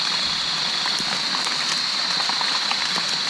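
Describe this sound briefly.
Steady night-time insect chorus: a constant high, even drone over a soft hiss, with a few faint scattered ticks.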